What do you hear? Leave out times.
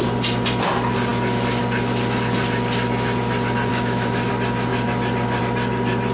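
A dog panting and moving about close by.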